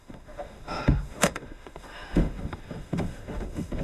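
Plastic kayak hull and rudder knocking and scraping on oyster shell as the rudder is pulled up out of the shell. The sound is a run of irregular clunks and sharp knocks, with a few heavier thumps.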